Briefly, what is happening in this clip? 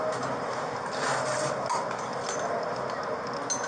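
Metal handcuffs clicking and clinking as they are handled on a person's wrists. There are a few scattered short clicks.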